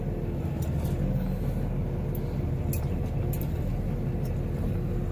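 Truck engine running steadily, heard from inside the cab, while the Smithco side dump trailer tips its load of broken concrete; a few sharp clicks come through.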